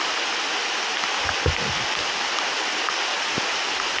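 Heavy rain pouring steadily onto forest leaves, with scattered sharper drops tapping close by and a single dull thump about a second in.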